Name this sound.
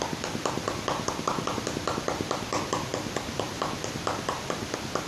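nail polish bottle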